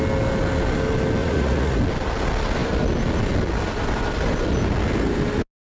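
Motorcycle riding at highway speed: steady wind rush over the microphone with the engine running underneath at an even pitch. It cuts off abruptly to silence near the end.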